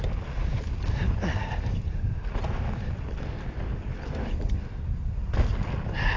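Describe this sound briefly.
Mountain bike riding fast down dry dirt singletrack: a steady rumble of wind on the microphone and tyres on dirt, with frequent sharp knocks and rattles from the bike as it hits bumps, roots and rocks.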